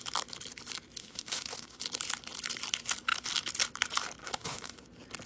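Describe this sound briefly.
Foil wrapper of a 2018 Donruss football card pack being torn open and crinkled by hand.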